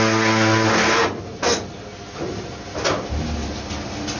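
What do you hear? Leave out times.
A power tool running at a steady pitch, making the last cut that frees the roof from the car body.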